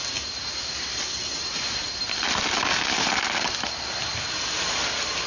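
A wild elephant pushing against a coconut palm: a burst of rustling with a few sharp cracks about halfway through, over a steady low hiss.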